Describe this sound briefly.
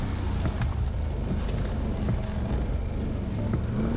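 Quad bike (ATV) engine running while riding, its pitch rising and falling with the throttle, with wind on the microphone.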